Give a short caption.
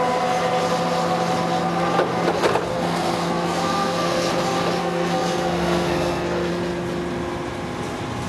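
Roller coaster chain lift running with a steady mechanical drone as the train is hauled up the lift hill.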